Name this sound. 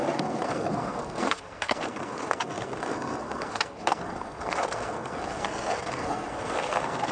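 skateboard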